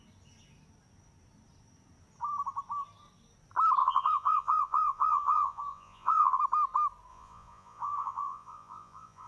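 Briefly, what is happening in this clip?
Zebra dove (perkutut) singing.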